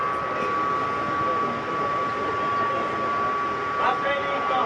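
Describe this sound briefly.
Steady hum of the air-supported sports dome's blower machinery, with a constant whine, under intermittent shouts and calls from players on the pitch.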